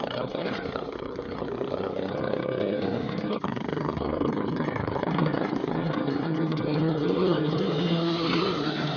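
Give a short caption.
Vintage motorcycle engines running as the bikes ride round a track, their pitch rising and falling as they accelerate and pass. The sound jumps abruptly several times.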